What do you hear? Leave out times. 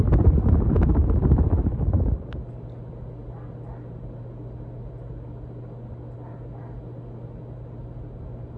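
Hunter 2nd Century Original ceiling fan motor running with a steady low hum.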